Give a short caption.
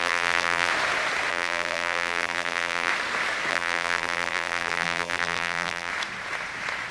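A large audience applauding in a gymnasium.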